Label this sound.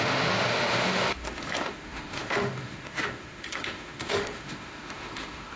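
toy automaton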